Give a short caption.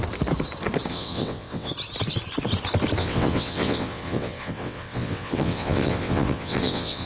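Motorised walking toy horse pulling a cart, with a fast, steady clip-clop of hoof clicks.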